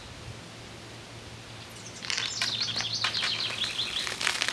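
Coke-and-Mentos eruption from a 2-litre Coca-Cola bottle: a fizzing jet of foaming cola shooting up and spattering back down onto the tabletop. It starts suddenly about two seconds in and is loudest near the end.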